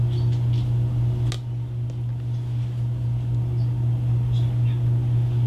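A loud, steady low hum that runs unchanged, with a faint click about one and a half seconds in.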